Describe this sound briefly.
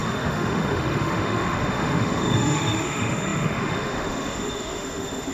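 Astra Imperio Metropolitan tram running past close by on its rails.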